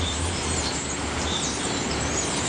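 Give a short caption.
A flock of birds in a street tree calling all at once: a dense, unbroken chatter of high chirps, over a low rumble of city traffic.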